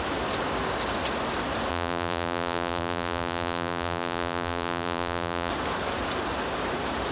Soundscapes > Nature
A recording of a heavy shower from an open window.
heavy, open, Rain, rersidential, shower, window